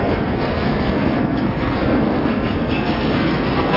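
Freight cars rolling past at close range: a steady rumble of steel wheels on the rails, with a few wheel clicks near the end.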